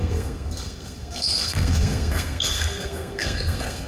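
A basketball bouncing on a hardwood gym floor, with one loud bounce a little under two seconds in, echoing in the large hall. A couple of brief high sneaker squeaks on the court.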